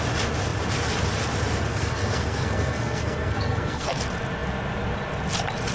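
Steady low hum of kitchen equipment under the rustle of a plastic bag of fries being handled, with two sharp clicks about three and a half and five and a half seconds in.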